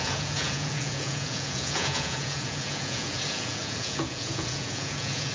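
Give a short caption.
Built-in electric oven running, a steady rushing fan noise over a low hum.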